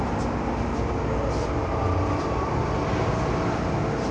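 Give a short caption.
MTR M-Train subway car at a station.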